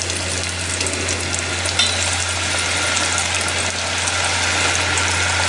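Crumbed squid rings (calamari) deep-frying in hot oil in a stainless steel saucepan: a steady crackling sizzle, with a single sharp click about one and a half seconds in.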